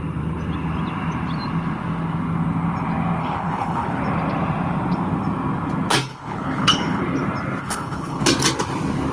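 A single shot from a Reximex Throne Gen-2 PCP air rifle in .177: one sharp, loud crack about two-thirds of the way in, with a fainter click under a second later and two quick clicks near the end. Steady wind noise runs underneath.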